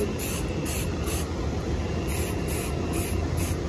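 Aerosol spray can of paint hissing in short repeated bursts as the nozzle is pressed and released.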